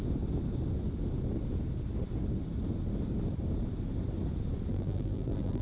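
Wind blowing across the microphone of a camera on a moving car, over the steady low rumble of the car driving on the salt flat.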